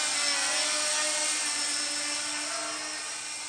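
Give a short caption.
HobbyKing Dart 400 quadcopter's four electric motors spinning 9x5 three-blade props.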